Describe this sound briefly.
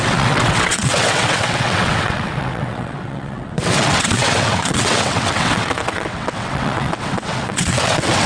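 Fireworks fired at close range from the ground: a rapid, irregular series of sharp launch reports and bangs over a continuous hiss and crackle from ground fountains.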